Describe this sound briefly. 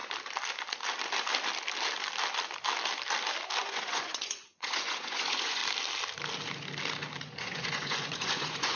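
Plastic courier mailer bag crinkling and rustling loudly as it is pulled at and cut open with scissors.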